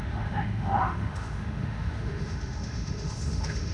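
A horse cantering on sand arena footing, its hoofbeats mixed with a steady low outdoor rumble. Faint voices come in the first second, and a fast, faint, high ticking trill follows in the second half.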